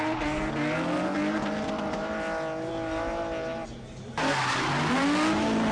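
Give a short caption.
Drift cars, including a Nissan 350Z, sliding in tandem.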